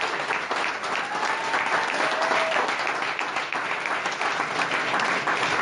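Audience applauding, with one nearby person's claps standing out at about three a second.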